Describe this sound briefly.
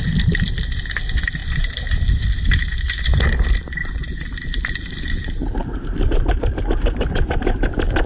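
Sound picked up underwater by a submerged camera.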